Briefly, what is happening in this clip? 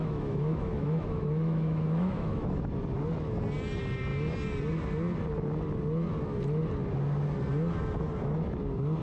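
Snowmobile engine running under way, its pitch rising and falling as the throttle is worked.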